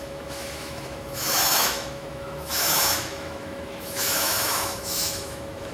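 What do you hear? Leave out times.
A person blowing up a latex balloon by mouth.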